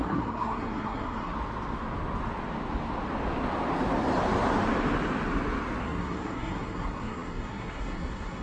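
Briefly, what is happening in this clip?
City street traffic: cars swish past on the road.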